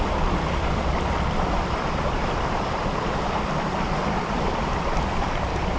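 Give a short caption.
Steady rush of a creek's flowing water.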